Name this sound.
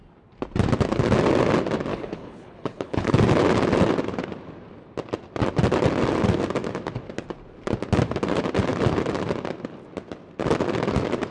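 fireworks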